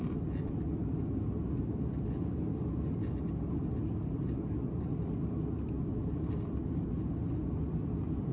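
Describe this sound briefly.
Steady cabin noise inside an Airbus A330 airliner: an even, unbroken low rumble of engines and airflow, with a few faint clicks and rattles here and there.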